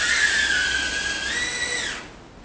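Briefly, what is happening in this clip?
Furibee F36 micro quadcopter's tiny coreless motors whining high as it lifts off and flies.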